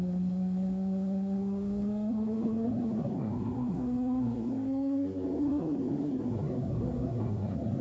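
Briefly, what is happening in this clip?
Sport motorcycle engine running hard around a track, with wind noise.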